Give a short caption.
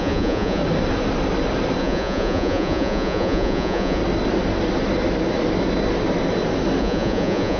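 Gondola lift station machinery running steadily as the cabin moves slowly through the station past the bullwheel, heard from inside the cabin. The noise is an even mechanical hum and rumble with a thin steady high whine.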